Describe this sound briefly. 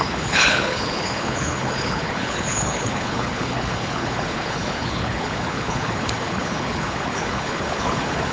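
Steady hum of street traffic around a town square.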